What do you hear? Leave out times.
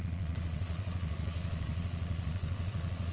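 Combine harvester engine running steadily with a deep, even rumble.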